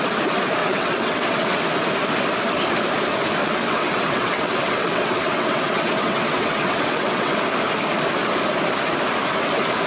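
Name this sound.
stream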